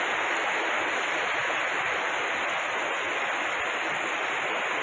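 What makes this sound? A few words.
rain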